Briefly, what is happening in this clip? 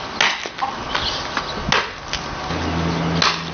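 Small forest axe with a 25-inch handle chopping into a black walnut stump.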